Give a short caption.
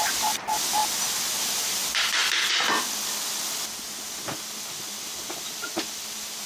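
Metal clinks and clatter of tools and parts while a classic Mini engine is dismantled, over a steady hiss.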